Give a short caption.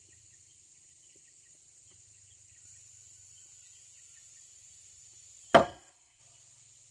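Steady high-pitched insect drone.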